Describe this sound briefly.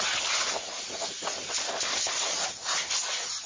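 Compressed air hissing from a blow-gun nozzle as dust is blown out of an open DLP projector's interior.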